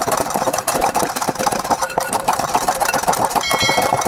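Stainless wire balloon whisk beating a thin liquid marinade in a glass mixing bowl: a fast, continuous rattle of the wires clicking against the glass.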